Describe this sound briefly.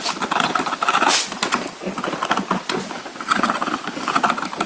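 A small brush scrubbing a circuit board in short bursts of strokes.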